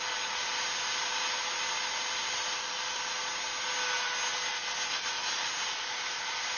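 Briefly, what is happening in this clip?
Router spindle of a BobsCNC E3 desktop CNC machine running steadily as its V-bit carves star shapes into wood: a steady high-pitched whine over a constant hiss of cutting.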